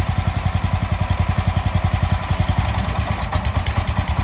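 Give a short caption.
Gasoline engine of a Woodland Mills HM126 portable sawmill running steadily with a fast, even pulse.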